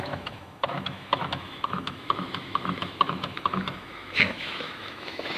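A quick run of light, irregular clicks and taps, many with a short ringing ping, and a louder scrape or rustle about four and a half seconds in.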